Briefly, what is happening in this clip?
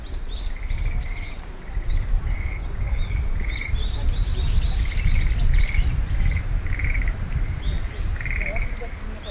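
Frogs croaking over and over in short pulsed calls.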